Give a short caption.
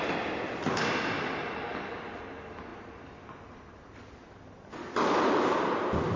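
Tennis ball struck by rackets in a rally.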